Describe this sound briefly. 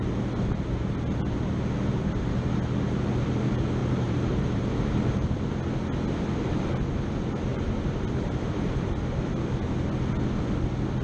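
A vehicle engine running steadily.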